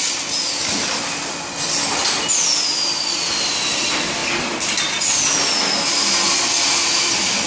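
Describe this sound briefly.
An automatic double-mold grinding wheel forming press runs as a steady factory machine din.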